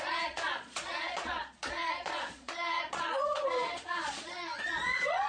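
Repeated hand claps, about two or three a second, with voices rising and falling over them in short repeated calls.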